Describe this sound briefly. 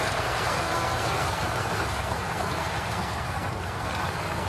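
Yamaha 150 outboard motor running at low speed, a steady low drone.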